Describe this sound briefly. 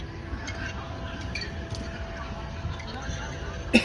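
Footballers' voices calling across the pitch.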